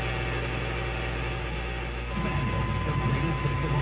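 FM tuner of a 1975 Fisher 432 receiver being tuned: steady hiss between stations over a low hum. About two seconds in, a station comes in with a broadcast voice and a steady high whistle.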